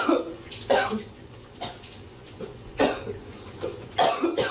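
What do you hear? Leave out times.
A man coughing in a long fit.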